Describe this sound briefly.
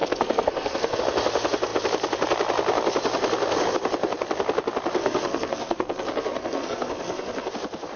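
A Bell Huey-family military helicopter approaching low.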